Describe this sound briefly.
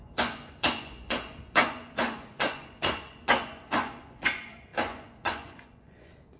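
Hammer driving a nail into wood.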